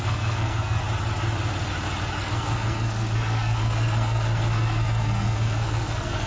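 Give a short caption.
John Deere 5310 tractor's three-cylinder diesel engine running at low revs as the tractor is driven slowly and maneuvered. The engine note swells and eases a little as the driver works the throttle.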